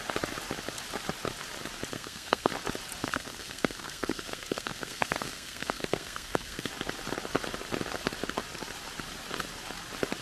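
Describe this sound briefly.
Steady rain falling in a forest, a constant hiss with many close individual drops ticking on leaves.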